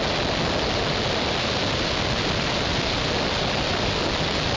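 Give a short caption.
Steady, loud rush of wind and road noise from an engineless gravity car coasting downhill, picked up by a camera mounted on the car.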